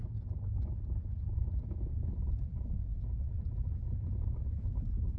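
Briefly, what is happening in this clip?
Motorcycle riding along a rough off-road track: a steady low rumble of engine and wind buffeting the microphone.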